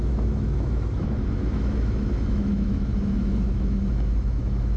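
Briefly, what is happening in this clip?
Motorcycle engine running at a steady cruising speed, with heavy wind and road noise on a camera mounted low beside the front wheel.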